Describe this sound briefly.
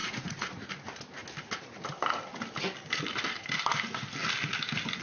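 A litter of puppies playing.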